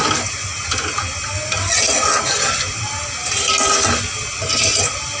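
Metal spoon stirring thick rabri in a metal pot, scraping against the pot's sides and bottom, with a few louder scrapes about two, four and five seconds in.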